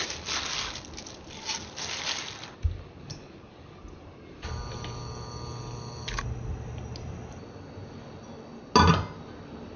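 Kitchen handling sounds: crackly rustling and a thump, then a steady hiss for about three seconds. Near the end a stainless steel lid clanks down onto a stock pot, the loudest sound.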